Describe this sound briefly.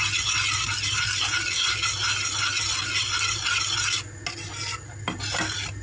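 A metal spoon stirring milk and semolina in a stainless steel pot, scraping the bottom and sides in a steady rasp, with occasional clinks against the pot and a few brief pauses. The pudding is heating up and thickening.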